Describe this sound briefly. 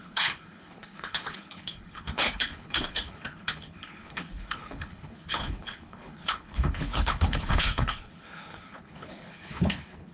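Irregular metallic clicks, clinks and knocks of engine mounting bolts and hand tools being handled while a Honda CBR125R engine is fitted into its frame, with heavier thumps now and then.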